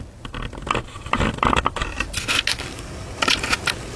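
Stirring stick clicking and scraping against the side of a glass measuring cup of hot liquid soft-bait plastic as colouring is mixed in, in irregular taps with a sharper clink near the end.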